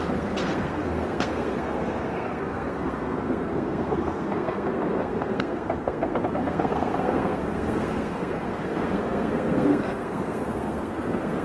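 Steady snowstorm wind blowing, an even rushing noise with no tone to it.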